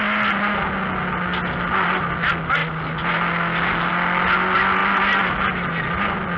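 Renault Clio 3 RS rally car's two-litre four-cylinder engine running hard under load, heard from inside the cabin over loud rushing road and wind noise. The engine note sags slowly, dips and rises briefly about five and a half seconds in, and settles lower near the end.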